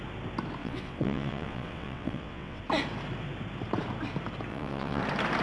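Tennis ball struck back and forth by rackets in a rally: four sharp hits roughly a second and a half apart. Crowd applause then swells near the end as the point is won.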